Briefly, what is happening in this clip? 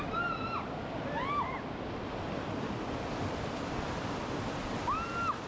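Steady rush of river water.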